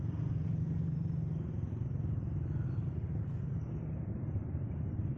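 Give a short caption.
Street traffic of motorcycles and motorized tricycles heard from a moving bicycle.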